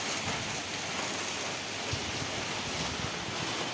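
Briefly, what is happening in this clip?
Steady rain falling: an even hiss with scattered ticks of drops.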